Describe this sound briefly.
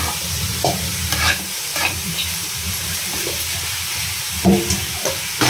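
Grated carrot sizzling in hot oil in a kadai while a spatula stirs it, scraping against the pan many times.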